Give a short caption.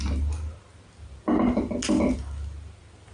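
Close-up eating sounds.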